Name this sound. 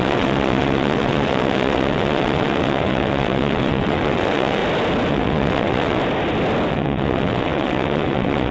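model airplane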